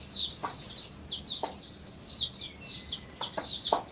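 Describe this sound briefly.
Chicks peeping continuously.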